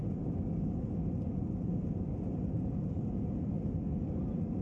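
Steady low rumble of a jet airliner's engines and airflow, heard inside the passenger cabin while the plane climbs out after takeoff.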